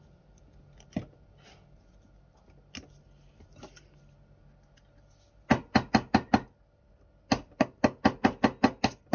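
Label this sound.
metal tool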